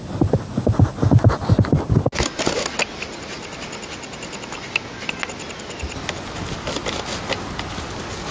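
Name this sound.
thuds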